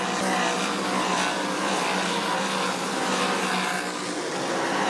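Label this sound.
race car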